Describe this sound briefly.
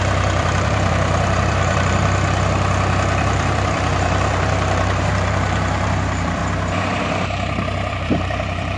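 Tractor engine idling steadily with a regular low chug. Its upper tone changes abruptly a few times.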